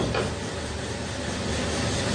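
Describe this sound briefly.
Connecting-rod bush boring machine running with a steady hum.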